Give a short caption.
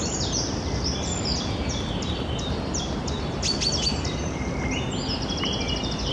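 Several songbirds singing at once in a spring woodland chorus, with short repeated phrases and rapid trills overlapping, over a faint steady background noise.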